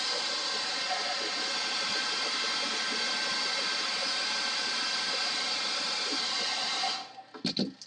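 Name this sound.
hairdryer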